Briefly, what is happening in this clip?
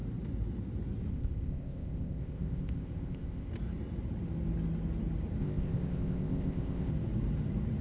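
Steady low rumble inside an airliner cabin as the plane rolls along the runway after landing.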